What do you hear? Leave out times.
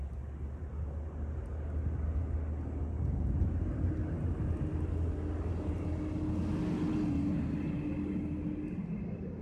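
A motor vehicle's engine running close by.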